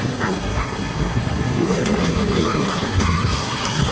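Air ambulance helicopter's turbine engines whining over a low rumble, the whine rising in pitch through the second half as the engines spool up.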